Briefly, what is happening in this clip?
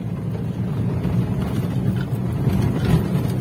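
Toyota Hilux Revo pickup driving slowly over a rutted dirt track, heard from inside the cab: a steady low engine drone.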